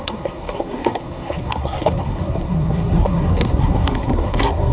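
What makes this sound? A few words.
car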